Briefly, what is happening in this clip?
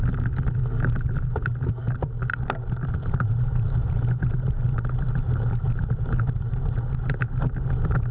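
Steady low rumble and wind buffeting from riding a cyclocross bike at race pace, with scattered clicks and rattles from the bike.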